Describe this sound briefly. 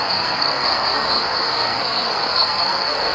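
A steady, high, rapidly pulsing insect trill over a constant hiss of background noise.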